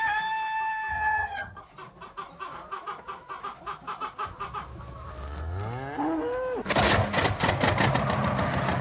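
A rooster crows once, a long call lasting about two seconds, followed by hens clucking in a quick run of short clucks. Near the end an engine starts with a rising whine and settles into a steady low running rumble.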